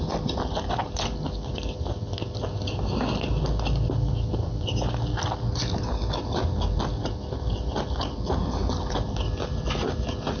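Close-miked chewing of fried fish cake: wet mouth clicks and soft crunches at an irregular pace.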